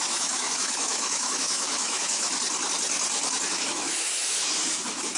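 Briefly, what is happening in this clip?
The 1960 Chevy Apache's 496 cubic-inch big-block V8 running loud and steady.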